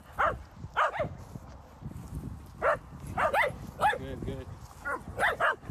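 Dogs barking and yipping in rough play: short, sharp barks in irregular clusters, some in quick pairs.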